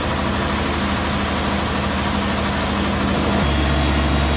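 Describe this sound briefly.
Large band sawmill running as its blade cuts lengthwise through a suar wood log: a steady machine drone with a low hum.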